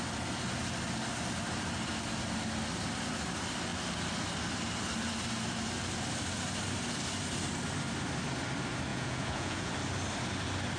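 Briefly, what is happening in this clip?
Diesel engine of a Terex RH170 hydraulic front shovel running steadily under working load as it digs and loads a haul truck: a deep, even engine drone with a few brief swells of higher rushing noise.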